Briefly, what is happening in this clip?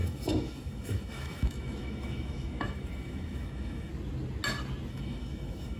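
A metal spoon clinking against a ceramic plate and dishes while cream is spread on a cake: four sharp clinks.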